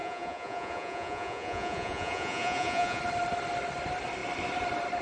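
A YHT high-speed electric train moving slowly along the platform: a rumbling running noise with a steady high whine held over it.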